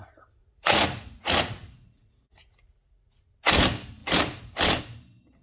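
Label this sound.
impact wrench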